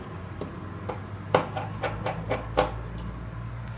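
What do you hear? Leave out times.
Small sharp clicks and taps of repair tools against a Huawei P8's parts, coming irregularly and in clusters.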